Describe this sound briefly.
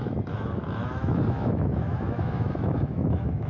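People's voices talking continuously over a steady low rumble.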